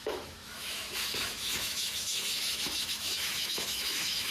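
A chalkboard being wiped clean: uneven scrubbing and rubbing over the board's surface, after a light knock just after the start.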